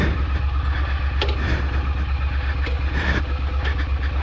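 Triumph Street Scrambler's parallel-twin engine running steadily at low revs, an even low pulsing, as the bike creeps over a rough rocky track. A few short sharp knocks come through, about one and a half seconds in and again near three seconds.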